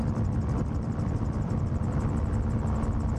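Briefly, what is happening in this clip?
Gyrocopter in flight, heard from its open cockpit: the engine running steadily with wind rush over the microphone.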